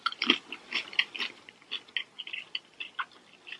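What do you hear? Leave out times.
Close-miked chewing of crispy fried chicken wontons: many short, faint, irregular crunches and mouth clicks.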